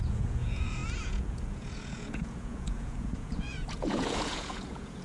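One loud splash on the water's surface about four seconds in, where carp are feeding at the surface. Warbling animal calls come before it.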